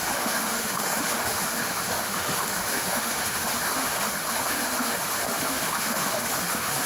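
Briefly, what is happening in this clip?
Small, shallow stream running steadily, its water splashing down a short cascade over stones into a pool.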